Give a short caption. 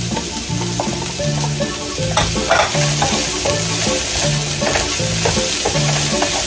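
Peas, carrots, onion and garlic sizzling in hot oil in a frying pan while a wooden spatula stirs them.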